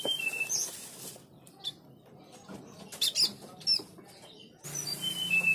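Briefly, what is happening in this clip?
Bar-winged prinia nestlings in their grass nest giving short, high squeaky chirps, mixed with clicks, knocks and rustling as a plastic tray and a mat are handled and set down beneath the nest.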